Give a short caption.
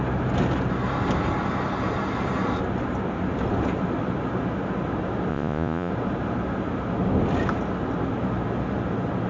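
Car interior noise while driving: a steady low engine hum under road and tyre noise.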